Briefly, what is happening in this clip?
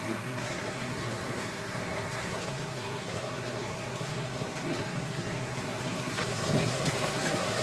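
Massey Ferguson tractor engine working steadily under load, pulling a six-furrow reversible plough through the field, with a steady whine over the running.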